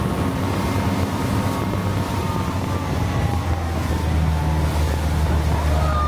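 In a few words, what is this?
boat engine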